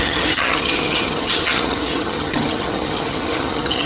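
Skin being peeled by hand off a blanched geoduck siphon: a few soft, wet peeling and slipping sounds and one small tick, over a steady faint hum.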